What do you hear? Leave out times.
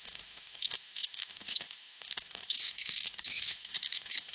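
Hands handling power cords, tools and a wooden record player cabinet: scattered small clicks, taps and rustles.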